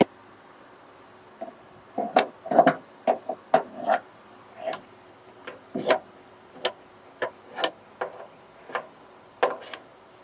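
Irregular light clicks and knocks of metal parts being handled and fitted, roughly one or two a second, as a sensor mounting bracket is positioned on the combine's clean grain elevator.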